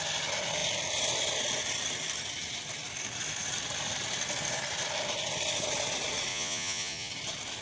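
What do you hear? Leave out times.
A battery-powered toy train running on plastic track: the small motor and gears whirring and the wheels clattering, rising and falling in loudness as it circles.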